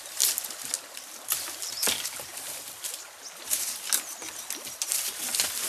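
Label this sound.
rain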